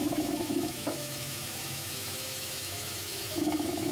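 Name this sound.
water tap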